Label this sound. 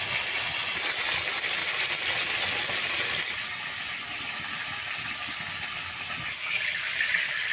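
frying fish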